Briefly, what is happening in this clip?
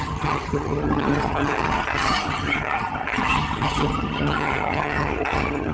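Passenger coaches' steel wheels rolling past on the rails, clattering with a quick, irregular run of sharp metallic clanks.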